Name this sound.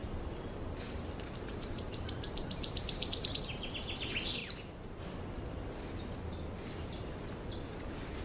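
songbird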